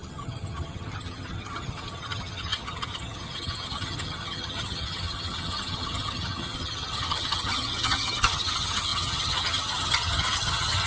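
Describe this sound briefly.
A WPL C24-1 1/16-scale RC truck's small electric motor and geared drivetrain whine and rattle as it drives over dry leaf litter and dirt. The sound grows steadily louder as the truck closes in on the microphone.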